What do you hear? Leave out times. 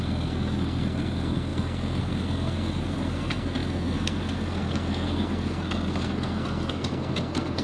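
Miniature railway locomotive hauling passenger carriages past, its engine running with a steady low hum while the wheels click over the track.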